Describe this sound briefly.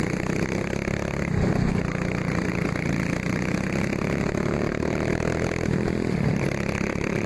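Racing kart engine heard onboard at racing speed, revving up in long rising sweeps and dropping back several times as the kart laps. A few short knocks sound over the engine.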